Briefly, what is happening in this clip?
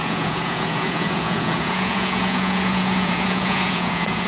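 Electric countertop blender running steadily with a motor hum.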